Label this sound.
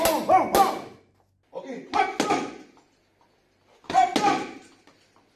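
stick strike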